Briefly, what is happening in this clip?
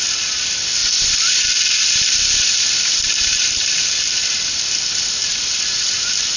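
Rain on a window pane.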